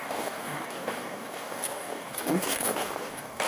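Footsteps on asphalt, with scattered light ticks and scuffs. A voice says a short "huh?" near the end.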